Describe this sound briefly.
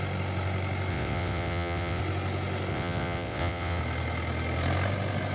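Swaraj 843 XM tractor's three-cylinder diesel engine running while it pulls a loaded trolley. Its steady note steps up and down a few times, with a couple of short knocks.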